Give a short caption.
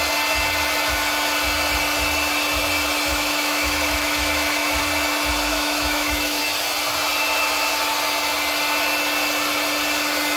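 A handheld hot-air blower, of the kind used to work and move epoxy resin, running steadily with a constant rushing sound and a steady hum.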